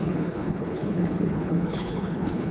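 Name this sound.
masking tape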